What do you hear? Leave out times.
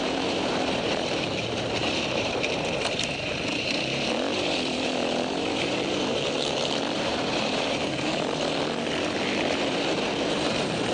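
Enduro motorcycle engine heard onboard at racing pace, its pitch rising and falling again and again as the rider accelerates, shifts and backs off through the turns.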